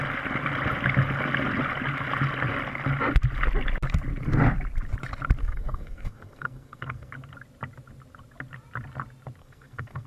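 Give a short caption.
Water rushing steadily along a kayak's hull just below the bow-mounted camera as the kayak glides.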